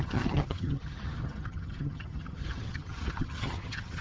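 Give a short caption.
Young pigs eating ground corn-and-soybean hog feed from a metal pan.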